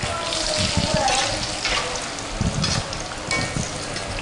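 Battered tempe pieces sizzling in hot oil in a wok. The sizzle swells in several surges as the pieces are stirred and turned with a spatula and a wire strainer.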